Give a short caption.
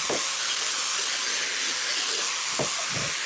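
Handheld electric sander with a hook-and-loop pad running over pine boards, a dense steady hiss that changes slightly between cuts.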